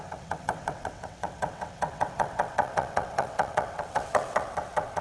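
Tap test on a glider's composite wing skin: a small tool held in the fingers taps the surface rapidly and evenly, about five taps a second. The taps change tone where they pass over the front face of the main spar, where the skin is backed by the spar rather than the foam core.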